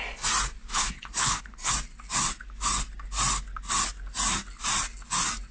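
Aerosol spray paint can hissing in short pulses, about two a second, a dozen in all, after a brief steadier hiss at the start.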